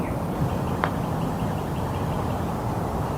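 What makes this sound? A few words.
golf putter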